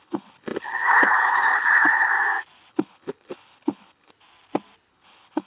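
Soft baby sleep-companion doll playing a recorded heartbeat and breathing: steady low heartbeat thumps a little under one a second, with one long breath of nearly two seconds about a second in.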